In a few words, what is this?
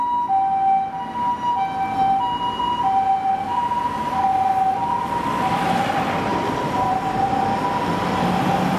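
ambulance siren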